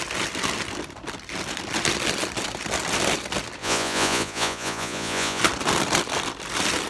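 Clear cellophane wrap around an Easter basket crinkling in a dense crackle as it is handled, lifted and pulled at.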